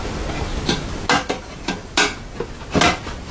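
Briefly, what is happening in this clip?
Irregular clicks and knocks of hands working the metal casing of a Newton Tesla ML750 VFD loose, its rivets drilled out so the cover can be opened.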